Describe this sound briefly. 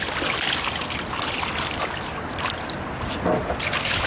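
Two Labradors splashing as they wade through shallow floodwater, over a steady rush of flowing floodwater.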